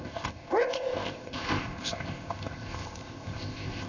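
A dog eating wet food from a metal basin, lapping and chewing. A dog barks once, sharply, just under a second in, the loudest sound.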